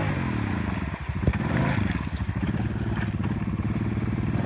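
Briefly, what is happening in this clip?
Honda ATV's single-cylinder engine running steadily.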